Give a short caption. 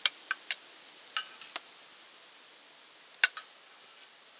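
Plastic spatula scraping and tapping against a heavy fry pan and a plate as scrambled eggs are lifted out: a string of sharp clicks.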